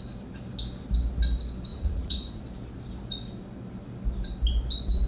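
Felt-tip marker squeaking on a glass lightboard as words are written, a run of short high squeaks in several bursts with brief pauses between strokes.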